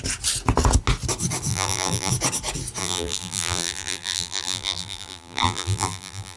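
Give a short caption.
Sheet of Japanese kozo paper being burnished by hand onto an inked linoleum block with a burnishing tool: quick, scratchy rubbing strokes as the ink is transferred to the paper.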